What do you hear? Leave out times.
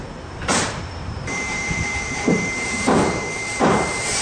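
Construction-site work noise: a few sharp knocks.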